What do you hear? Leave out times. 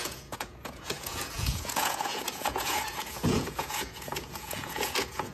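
Fluted paper coffee filter crinkling and rustling as it is pulled off a stack and pressed into a coffee maker's brew basket, with light handling clicks.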